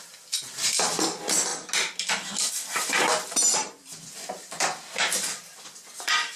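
A steel screw clamp being loosened and wooden boards lifted and shifted on a workbench: a string of irregular clicks, clatters and wooden knocks, with a brief metallic ring about halfway through.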